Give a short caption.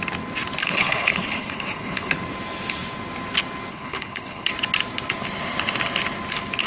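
Small screwdriver turning the tiny screws on a netbook's metal RAM cover.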